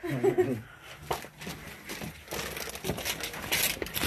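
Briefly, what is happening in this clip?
Paper being handled, crinkling and rustling in a run of small irregular crackles and clicks.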